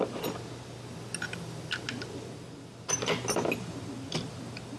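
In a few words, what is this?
measuring tools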